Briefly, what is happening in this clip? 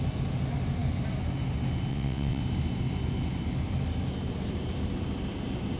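Steady hum of running HVAC plant machinery, with low droning tones and a faint high whine.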